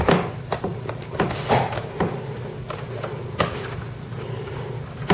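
Small screwdriver turning screws into the aluminium bottom case of a 2010 MacBook Pro: scattered light clicks and scrapes of metal on metal, with a couple of sharper clicks about three and a half and five seconds in.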